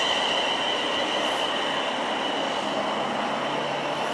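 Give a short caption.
Class 380 electric multiple unit approaching on the rails.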